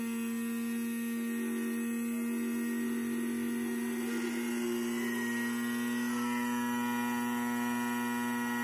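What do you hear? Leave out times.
Small electric spice grinder's motor running at full speed.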